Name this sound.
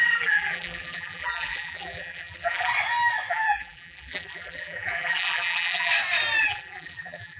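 rooster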